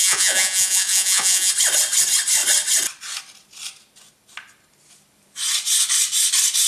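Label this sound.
sharpening stone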